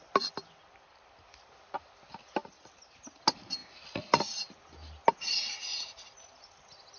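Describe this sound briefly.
A large cleaver-style knife cutting cheese griller sausages on a round wooden board.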